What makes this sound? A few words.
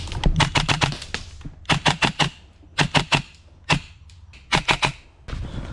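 airsoft gun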